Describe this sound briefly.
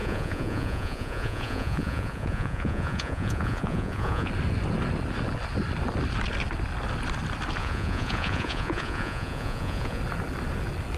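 Mountain bike riding over a dirt trail: heavy wind rumble on the microphone with tyre noise and scattered clicks and knocks from the bike over rough ground.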